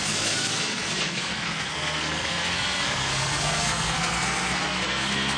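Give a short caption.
Tractor-trailer tanker truck driving at speed.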